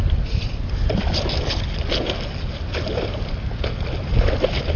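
Irregular splashing and sloshing of shallow water on a grass flat, with scattered sharp clicks, over a steady low rumble of wind on the microphone.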